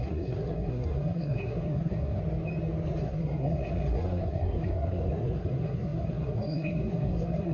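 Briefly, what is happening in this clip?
Inside an articulated city bus under way: steady engine and drivetrain rumble, with a faint whine rising and falling in pitch.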